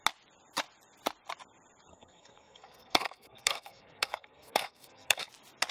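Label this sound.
hoe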